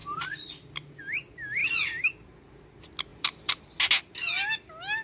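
Green parrots calling: a string of rising and wavering whistle-like calls mixed with short, sharp squawks.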